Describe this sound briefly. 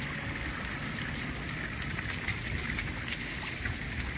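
Steady rushing outdoor noise of wind and distant surf.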